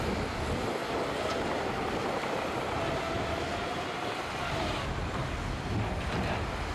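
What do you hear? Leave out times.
Heavy diesel engines of a tipper dump truck and a Shantui crawler bulldozer running steadily under load, with the rumble and clatter of dirt and rock sliding out of the raised dump body.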